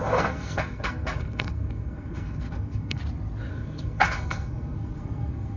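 FASCO Great Room ceiling fan running with a steady low rumble, with a few irregular clicks and rustles on top, the sharpest about three and a half seconds in.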